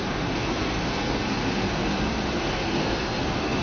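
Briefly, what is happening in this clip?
Steady, even machinery noise of a bottling plant's running conveyor line, with a faint high tone held through it.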